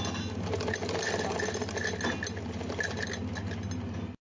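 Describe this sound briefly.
Sewing machine running steadily as it stitches fabric.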